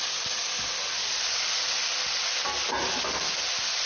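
Spiced chicken pieces sizzling in a covered metal wok, a steady frying hiss. About three seconds in comes a short metallic clank with a brief ring, as the metal lid is lifted off the pan.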